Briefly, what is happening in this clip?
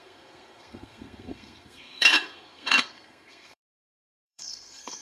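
Metal lid being set on a cooking pot.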